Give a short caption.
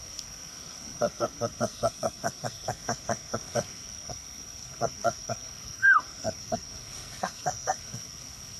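White-cheeked gibbon making soft mumbling calls.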